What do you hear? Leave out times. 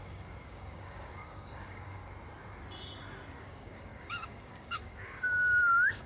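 Bird calls: a few short chirps.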